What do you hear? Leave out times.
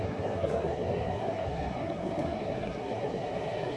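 Metro train running, heard inside the passenger car: a continuous rumble and running noise of wheels and motors.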